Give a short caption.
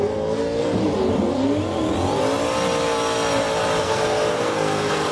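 Drag-racing car engine revving at the starting line, its pitch sweeping up and down.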